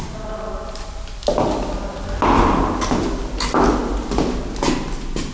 listening to the rooms, echoing them with clogs, just a decade ago madhouse was here, now castle is empty most of the time, silently waiting for the future, listening to lost voices ...